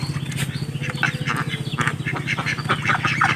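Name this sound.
duck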